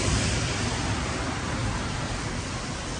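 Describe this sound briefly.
A double-decker bus passing close by on a wet road.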